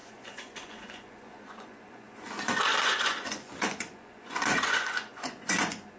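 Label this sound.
nut dispenser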